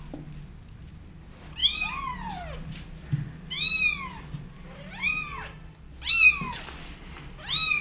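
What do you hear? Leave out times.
Kittens about 20 days old meowing over and over.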